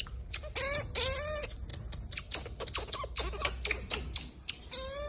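Pet marmoset calling: a rapid run of short, sharp chirps, broken by high wavering trills, a falling whistle about one and a half seconds in and another trill near the end.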